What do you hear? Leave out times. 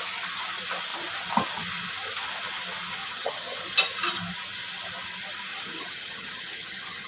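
Water poured onto hot oil and ground spices in a kadai, sizzling loudly the moment it hits and hissing steadily.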